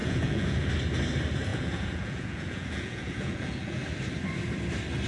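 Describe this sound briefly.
Freight cars of a long manifest train, mostly covered hoppers, rolling past on the mainline: a steady rumble of steel wheels on rail with faint clicks over the rail joints.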